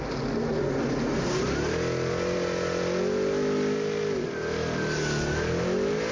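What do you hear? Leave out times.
Ford Mustang RTR Formula Drift car's V8 engine, heard from inside the cockpit, revving up and down again and again as the car is driven sideways through a drift run.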